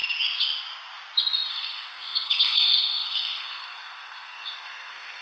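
High-pitched, rapid chirping calls of small animals in two bouts, the first at the start and the louder second from about one to three seconds in, over a steady high hiss.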